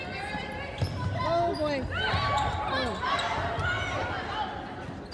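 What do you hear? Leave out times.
Volleyball rally in a gym: players' voices calling and shouting over one another.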